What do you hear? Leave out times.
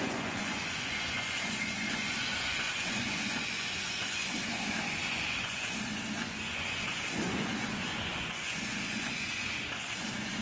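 CNC plasma cutter's torch hissing as its arc cuts carbon steel plate at 63 A power. The hiss is steady.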